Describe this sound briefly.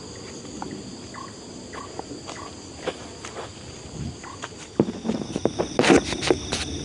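Steady high-pitched chorus of crickets and other night insects.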